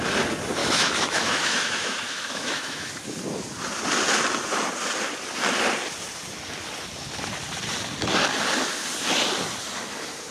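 Skis sliding and scraping over packed snow, with louder swishes every second or two, and wind rushing over the microphone.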